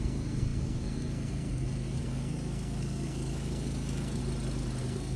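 Motorboat engine running steadily at an even pitch while the boat cruises along the river.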